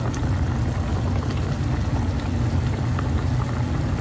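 Pot of moringa-leaf soup boiling on an induction hob over a steady low hum, with a few faint clicks of a metal spoon against the pot.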